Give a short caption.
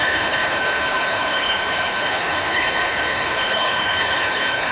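Electric rotary polisher with a felt pad running steadily against car windshield glass: a motor whine whose pitch wanders slightly as the pad works the glass.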